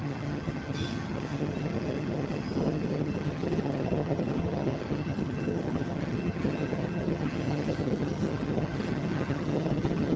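Double-stack intermodal well cars rolling past: a steady rumble and clatter of steel wheels on the rails, with a faint high ringing tone from the wheels.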